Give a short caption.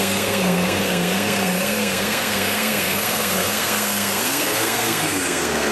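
Turbocharged pulling tractor engine at full power under load.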